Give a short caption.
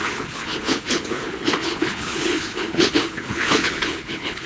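Dog puppet sniffing at another dog puppet, voiced by the puppeteer as a run of short, irregular sniffs and snuffles, with soft rustling of the plush puppets rubbing together.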